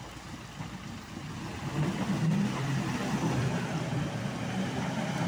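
Car engine running under load, picking up and revving about one and a half seconds in as the car strains to climb out of a deep rut on a muddy dirt track, with a second swell near the end.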